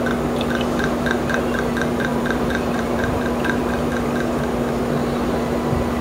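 Red wine trickling off the back of a bar spoon onto a margarita, a faint quick series of drips about four a second that dies away about four and a half seconds in. A low steady hum runs underneath.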